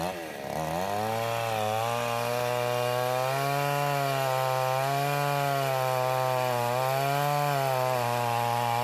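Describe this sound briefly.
Gasoline chainsaw ripping lengthwise along a pine plank to cut a board. The engine runs at high revs, its pitch sagging and rising as the chain bites.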